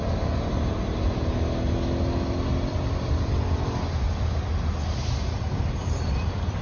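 Road vehicle noise: a low steady rumble, with a car driving over the railroad crossing near the end. A fainter pitched hum stops about three and a half seconds in.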